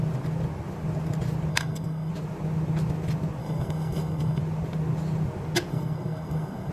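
A steady low mechanical hum, with a few light clicks of a knife and fork against a plate as a crepe is cut.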